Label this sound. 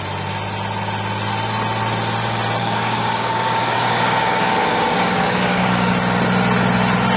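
tractor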